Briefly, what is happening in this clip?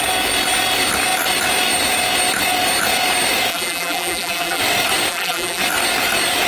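Electric hand mixer running steadily, its twin beaters whipping cream in a glass bowl, with a few short clicks along the way.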